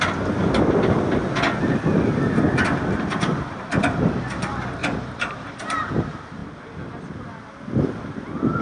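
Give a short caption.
A vehicle engine running.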